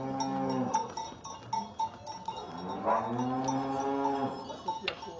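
Cows mooing twice, each a long low call that swells and falls away, over the steady clanking of cowbells as the herd walks.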